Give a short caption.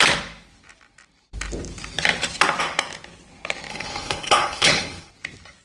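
Pocket knife cutting into the PVC insulation of a copper wire.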